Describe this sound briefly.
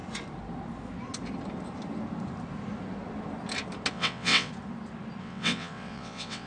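A hand wrench clicks and clinks against the nut and bolt of a rear sway bar mount as the bolt is worked tight. Scattered sharp metal clicks.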